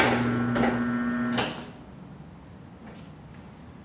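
Corghi A9220 tyre changer's turntable motor running with a steady hum while the tyre's bead is worked over the mounting head, with a couple of sharp knocks, stopping after about a second and a half as the bead finishes going on.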